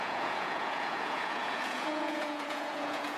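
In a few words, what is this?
train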